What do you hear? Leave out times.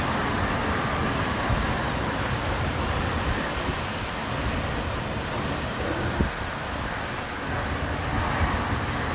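Wind gusting over the microphone as a storm front approaches.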